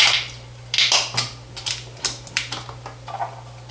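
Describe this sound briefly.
Irregular clicks, taps and scrapes of a plastic-cased Aneng AN888S bench multimeter being taken apart: screws being undone and case parts and boards handled. A faint steady low hum sits underneath.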